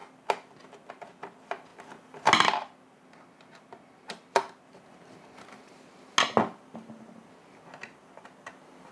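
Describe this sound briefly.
Small scattered clicks and knocks of a hand Torx screwdriver working screws out of a plastic blower housing, with a few louder clacks of plastic and small metal parts handled and set down on a wooden table.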